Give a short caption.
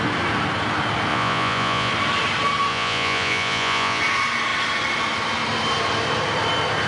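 A Southern Pacific freight train's lash-up of several diesel locomotives approaches and passes under power.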